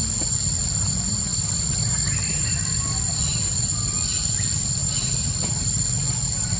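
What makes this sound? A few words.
insects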